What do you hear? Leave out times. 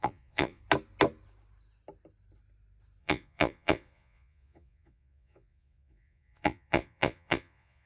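Bamboo being chopped with a blade.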